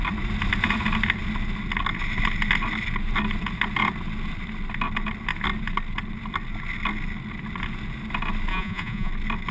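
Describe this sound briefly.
Wind rushing over a hang glider's camera microphone in flight: a steady rush of air with gusty buffeting that rises and falls from moment to moment.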